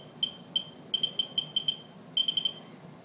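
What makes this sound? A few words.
Geiger counter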